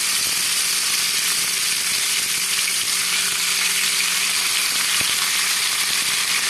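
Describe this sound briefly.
Masala-coated fish shallow-frying in hot oil on a cast-iron tawa: a loud, steady sizzle that starts as the fish goes into the oil.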